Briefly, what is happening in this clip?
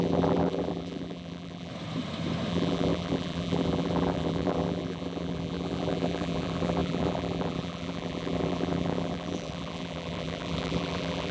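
Yanmar AW82V crawler combine harvester running under load while harvesting rice: a steady engine note blended with the churning of its cutter and threshing drum.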